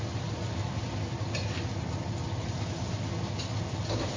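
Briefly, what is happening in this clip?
Oil sizzling in a stainless steel wok, a steady hiss throughout, with occasional sharp clinks of a metal spatula against the pan.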